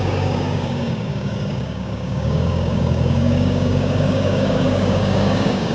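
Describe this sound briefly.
JCB 3DX backhoe loader's diesel engine running under load, its note rising and falling repeatedly as the machine is revved and driven.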